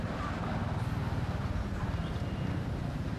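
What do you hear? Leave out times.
Outdoor background: a steady low rumble, with a few faint, short, high-pitched chirps scattered through it.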